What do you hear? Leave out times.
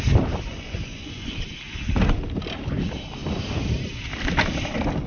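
Mountain bike riding fast down a dirt trail: wind buffeting the camera microphone over the rumble of the tyres, with irregular knocks as the bike runs over bumps.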